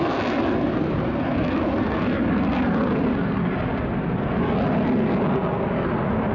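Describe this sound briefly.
Dassault Rafale C fighter's twin M88 turbofan jet engines at display power.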